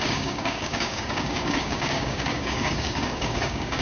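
Wire shopping cart rolling on a smooth concrete store floor: a steady rumble from the wheels with a light clatter of the basket.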